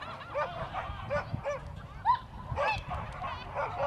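A dog barking over and over in short, high-pitched yips, several a second.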